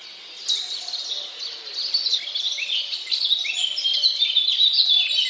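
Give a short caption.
Several songbirds singing and chirping together.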